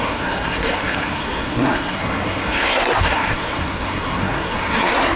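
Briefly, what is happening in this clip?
Steady wind and water noise.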